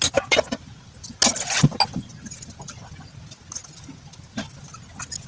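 Gas stove's burner igniter clicking four or five times, then a short whoosh as the gas catches, followed by two sharp metal knocks of a steel pot set on the burner grate; after that only faint small ticks.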